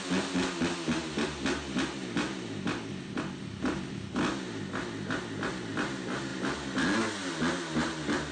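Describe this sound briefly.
Husqvarna FE 366 single-cylinder four-stroke dirt bike engine running on a dyno and being revved, first in rapid short throttle blips.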